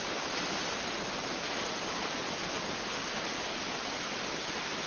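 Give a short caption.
Compressed air hissing from a duct-cleaning air whip blowing inside sheet-metal ductwork: a loud, steady rush of air that does not change.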